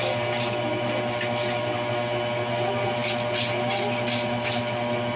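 Steady electrical mains hum made of several steady tones, with a few faint light ticks about halfway through.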